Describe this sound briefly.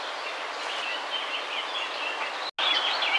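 Outdoor ambience of small songbirds chirping and twittering over a steady background hiss.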